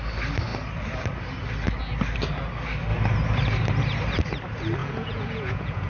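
Footsteps of someone walking over dry, grassy ground, each step giving a sharp tick: evenly spaced at first, then irregular, the loudest about four and a half seconds in. Faint bird chirps behind.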